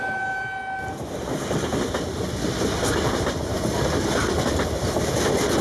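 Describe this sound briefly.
Battery-powered toy train running along plastic track, a steady rolling rattle with rapid wheel clicks over the rail joints. There are a few short horn toots.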